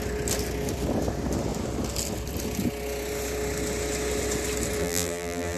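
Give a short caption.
Transit mixer truck's engine running steadily with a constant hum, with a few short clicks and scrapes over it.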